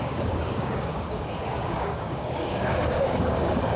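A stream of small motorcycles passing close by, a steady mix of engine drone and tyre noise that grows slightly louder near the end.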